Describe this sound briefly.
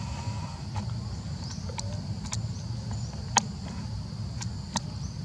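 Insects droning steadily in a high, even band, over a low background rumble. A few sharp clicks stand out.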